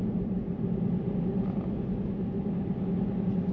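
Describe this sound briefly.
Steady low road and tyre rumble inside a moving car's cabin on a paved road.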